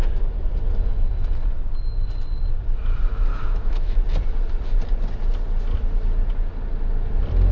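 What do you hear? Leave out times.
Motorhome driving on a narrow country road, heard from inside the cab.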